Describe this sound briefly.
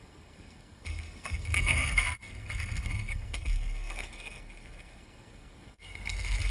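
Mountain bike riding down a dirt trail: tyre noise and the bike rattling over rough ground, with wind rumbling on the camera microphone.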